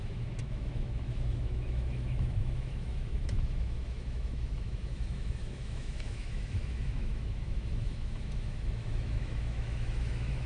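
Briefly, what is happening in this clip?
Car driving on a wet road in the rain, heard from inside the cabin: a steady low road and engine rumble with the hiss of tyres on wet pavement.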